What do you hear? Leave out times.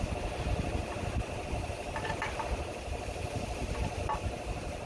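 A motor running steadily in the workshop background with a fast, even pulse.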